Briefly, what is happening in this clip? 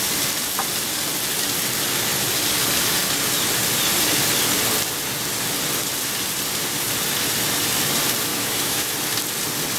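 Bone-in pork chops sizzling on a hot flat-top griddle: a steady frying hiss.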